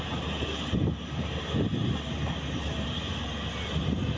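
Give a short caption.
JCB tracked excavator's diesel engine running steadily under load.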